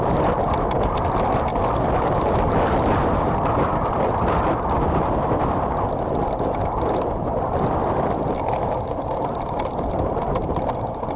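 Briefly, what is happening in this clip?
Rolling noise of a vehicle coming down a gravel dirt road: a loud, steady rush with scattered clicks and rattles from the loose surface.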